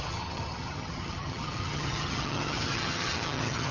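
A car driving past close by, its engine and tyre noise growing louder as it approaches and loudest near the end.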